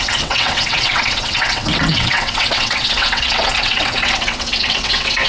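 Breaded brook trout fillets frying in hot oil: a steady crackling sizzle of many small pops.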